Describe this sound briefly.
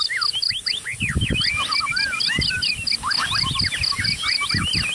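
Birds chirping and calling over a steady, rapidly pulsing high insect trill.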